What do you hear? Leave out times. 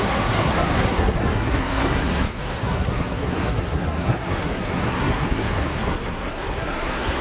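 Ocean surf crashing and surging over rocks, with wind buffeting the microphone in a low rumble.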